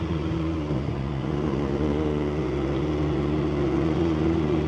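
BMW S1000RR's inline-four engine running under way at a fairly steady speed. Its pitch dips slightly about a second in, then slowly rises.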